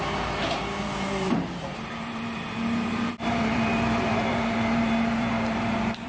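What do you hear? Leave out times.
A steady engine hum with a droning tone, most likely the flatbed tow truck's engine running.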